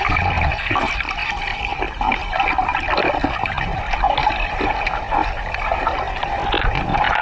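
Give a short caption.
Water sloshing and gurgling around a snorkeler's camera, over a steady hum, with several short clusters of splashing.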